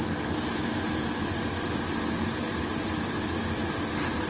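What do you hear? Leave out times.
Dual-shaft shredder running steadily, its electric motors and gearbox humming as the twin shafts shred thick paper tubes fed into the hopper. The noise is loud and even, with a steady low hum that swells slightly now and then.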